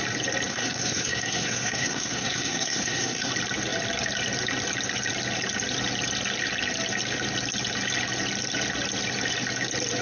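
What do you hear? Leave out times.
Aquarium aeration: water bubbling and fizzing steadily as a stream of air bubbles rises through the tank, over a low steady hum.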